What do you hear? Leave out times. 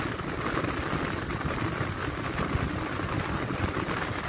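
Steady rushing road and wind noise of a vehicle on the move.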